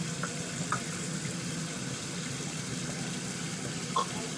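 Bathroom sink faucet running in a steady hiss, with a couple of small clicks about a second in and near the end.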